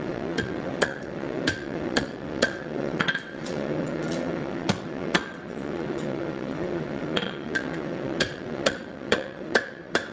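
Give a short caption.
Blacksmith's hammer striking a red-hot horseshoe on the anvil, bending it into a heart shape. The blows come in quick runs with pauses between them, and the anvil rings briefly on each one. A forge runs steadily underneath.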